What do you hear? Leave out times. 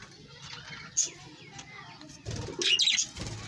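Budgerigars chirping and chattering.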